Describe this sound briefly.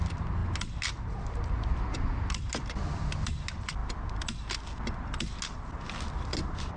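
Irregular sharp metallic clinks and knocks of steel rebar being handled and set in place on a slab foundation's reinforcement cage, over a steady low rumble.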